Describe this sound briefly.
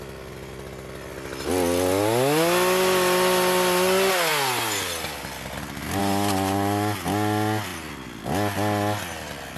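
Chainsaw revved in repeated short bursts.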